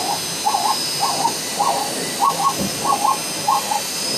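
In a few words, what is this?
animal call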